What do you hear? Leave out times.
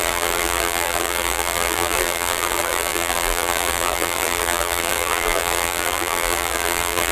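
Steady radio static from a receiver tuned to the International Space Station's 145.800 MHz downlink, with no transmission coming through, and a faint steady tone in the hiss.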